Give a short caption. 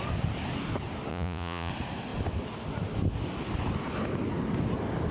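Surf washing onto a sandy beach, mixed with wind rumbling on the microphone.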